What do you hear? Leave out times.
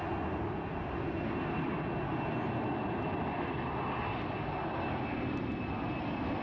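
Boeing 767 freighter's twin jet engines at go-around thrust as the airliner climbs away.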